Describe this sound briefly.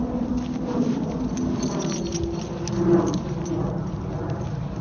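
Metal jingling and clinking of dog lead clips and tags as the dogs move on the lead, with scattered small clicks and a low steady tone underneath.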